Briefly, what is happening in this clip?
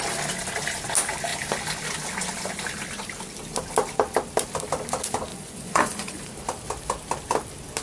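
Red chili broth poured from a plastic dipper through a plastic sieve into a basin, running and trickling as the chilies are strained out.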